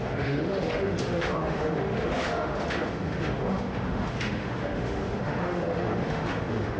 Fourni, Griechenland - Seitengasse
Am Abend in einer Seitengasse. Die Insel ist Autofrei.
Mai 2003